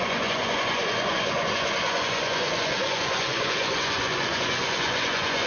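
Large steam locomotive rolling slowly past under steam: a steady, even noise of exhaust and running gear with no distinct beats.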